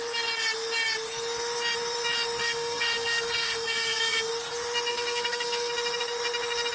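Handheld electric rotary engraving tool running at a steady high whine while its bit grinds a line into dark stone. The scratching chatter comes and goes, then turns into a rapid, even pulsing about five seconds in.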